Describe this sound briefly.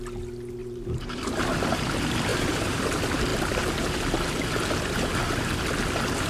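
Hot tub water churning and bubbling from the jets.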